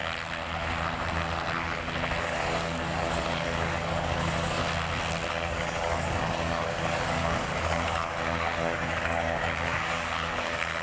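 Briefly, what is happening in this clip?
A group of light helicopters, Robinson R22 and R44s with piston engines and a turbine Bell 505, flying low in formation. The rotor beat and engine drone are steady and continuous.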